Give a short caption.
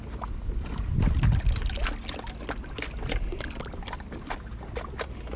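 Seawater sloshing and splashing around a spinning reel as it is dunked over the side of a boat to test its seals.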